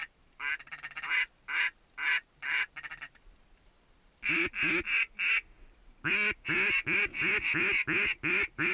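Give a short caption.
Canada goose calls blown by hunters: several runs of rapid, evenly spaced clucks and honks, many notes breaking sharply from low to high, with short pauses between the runs.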